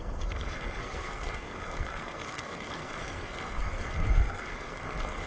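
Lake water lapping and trickling among shoreline rocks, with wind gusting on the microphone about four seconds in. A faint steady high-pitched tone sounds from about half a second in.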